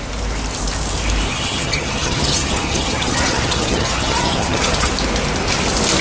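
Water running from a garden hose and splashing as a man rinses his head and face under it, spattering into a plastic bucket below: a steady splashing with many small drips and spatters.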